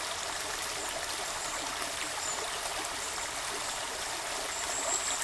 Oigny, France - Seine river
Into the forest, the Seine river is flowing in a very bucolic landscape. A lot of Grey Wagtail are flying and singing. It's a discreet sharp shout, always near the water or over the river.